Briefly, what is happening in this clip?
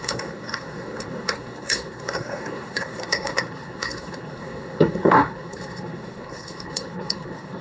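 Pliers clicking and clinking against the bolt and chrome shell on the back of a round motorcycle mirror as it is worked loose, in scattered small metallic taps.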